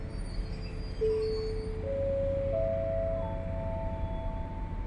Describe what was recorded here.
Messages broadcast station, Station platform, Trains arrive, Binaural recordings, Zoom H4n+ Soundman OKM II